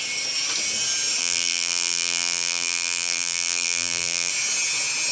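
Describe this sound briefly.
Domestic pigeons cooing in a loft under a steady high hiss.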